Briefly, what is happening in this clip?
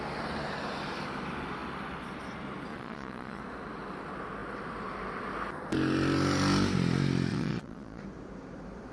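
Road traffic: cars and motorcycles running and passing, the noise swelling and fading.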